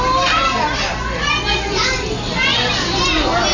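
Many children's voices chattering and calling out at once, a busy babble of young visitors, over a low steady hum.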